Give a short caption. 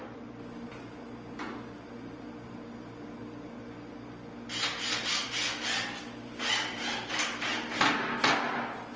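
Sharp knocks on a wooden door frame during installation.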